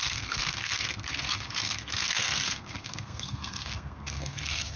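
Crinkling of the clear plastic film on a diamond painting canvas as the canvas is handled and smoothed flat. The rustling is busiest in the first half, then thins to a few soft crackles.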